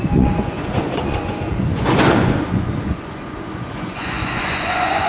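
JR East E233-5000 series electric commuter train closing its doors, with a short rush of noise about two seconds in. From about four seconds in it starts to pull away, and its traction motors and inverter set up a whine that rises in pitch.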